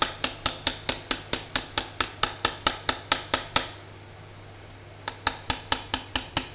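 Steel ladle tapping rapidly on a perforated steel boondi plate full of gram-flour batter, knocking the batter through the holes as drops into the frying oil. The metallic taps come about five a second, pause for about a second and a half midway, then resume, with a faint steady hiss underneath.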